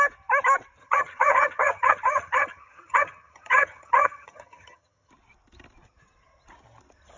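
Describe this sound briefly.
Young Original Mountain Cur squirrel dog barking up a tree, treeing.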